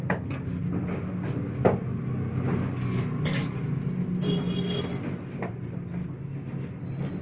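Sharp, scattered clicks and cracks, about eight, as crisp pani puri shells are broken open and handled over steel plates, over a steady low hum.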